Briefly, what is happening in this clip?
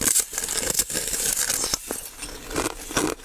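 Thin sheet ice being bitten and chewed close to the microphone: a dense run of crisp crackling and crunching, with many sharp snaps in quick succession.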